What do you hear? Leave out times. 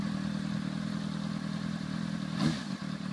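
A 2003 Honda CBR600RR's inline-four engine idling steadily through its under-seat exhaust.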